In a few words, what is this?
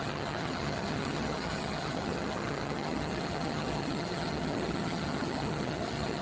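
truck engine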